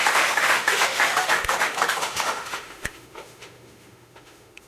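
Congregation applauding, the clapping dying away about three seconds in, with one sharp click as it fades.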